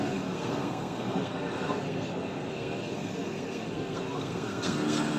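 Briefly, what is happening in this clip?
Steady mechanical drone of an automatic fabric-cutting table and the machinery around it.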